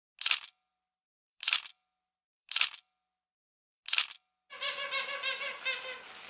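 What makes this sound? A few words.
camera shutter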